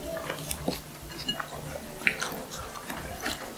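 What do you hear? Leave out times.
People eating at a table: scattered light clicks and scrapes of a spoon against dishes and other tableware, irregular and close.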